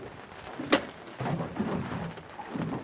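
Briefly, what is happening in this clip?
Uneven wind and water noise around a small boat at sea while a fish is played on a bent rod.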